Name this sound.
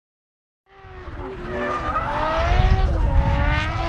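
race car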